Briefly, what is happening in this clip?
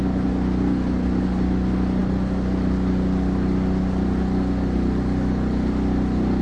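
A boat's engine running steadily under way, a constant hum whose pitch and loudness don't change.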